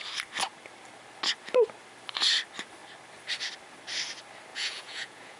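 Young baby breathing in soft breathy puffs about once a second, with a few small clicks early on and one short coo about one and a half seconds in.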